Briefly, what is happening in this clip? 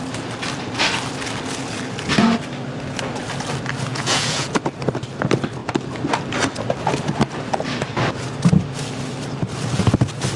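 Packing noises: knocks, clicks and scrapes of plastic containers and jar lids being handled and set into a styrofoam box, over a steady low hum.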